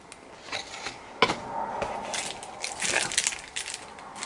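Foil wrapper on a dark chocolate bar crinkling and tearing as it is unwrapped by hand, with a few sharp clicks before it and the loudest crinkling about three seconds in.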